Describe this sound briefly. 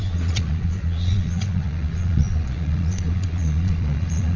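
Sharp little clicks, four of them spread through, as a small fruit's shell is cracked and peeled by hand, with scattered faint high chirps and a steady low hum underneath.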